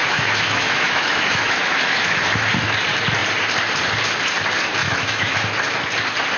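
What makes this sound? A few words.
applause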